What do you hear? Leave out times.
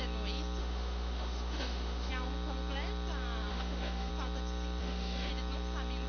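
Steady, loud electrical mains hum with many evenly spaced overtones.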